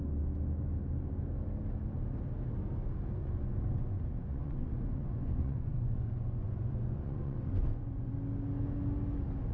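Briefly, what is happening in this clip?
BMW E36 325i's straight-six engine running under way with tyre and road noise, heard from inside the cabin, the engine note fairly steady.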